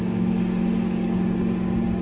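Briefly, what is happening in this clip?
Gyroplane engine running steadily at high power through the takeoff roll and climb-out, an even droning hum.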